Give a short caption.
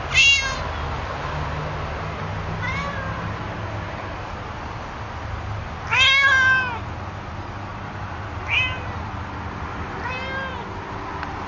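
A domestic cat meowing repeatedly: about six meows.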